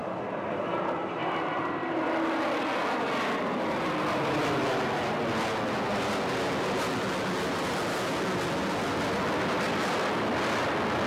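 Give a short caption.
Jet airliner with two rear-mounted engines climbing out overhead: loud, steady jet engine noise with a slow sweeping, phasing quality as it passes over.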